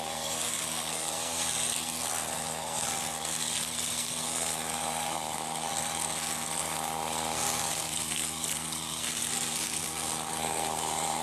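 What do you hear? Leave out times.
Backpack brush cutter with a nylon trimmer line running at high throttle while cutting grass.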